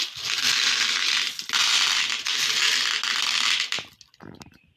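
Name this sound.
marbles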